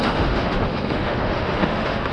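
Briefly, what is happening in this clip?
Santa Cruz electric mountain bike ridden over a rough dirt trail: steady tyre and wind noise with dense rattling and knocks from the bike over the ground.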